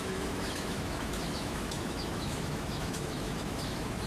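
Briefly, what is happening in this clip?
Outdoor ambience: a steady low background rumble, with small birds chirping in short, high notes scattered throughout.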